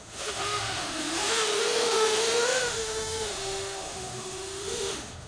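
Diatone Blade 250 quadcopter's four Multistar Elite 2204 2300 kV brushless motors and propellers whining in flight, the pitch rising and falling with the throttle. Near the end the whine drops in pitch and stops as the motors spool down.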